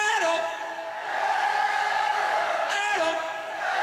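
A male lead singer's long held note with vibrato through the stadium PA, ending in a falling slide, answered by a vast stadium crowd singing and shouting back; about three seconds in he sings another, shorter held note that again slides down. This is a call-and-response vocal improvisation with the audience.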